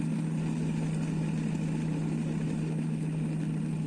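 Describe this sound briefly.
Electric mixer running steadily with a constant hum, whipping eggs and oil into mayonnaise as the oil is added.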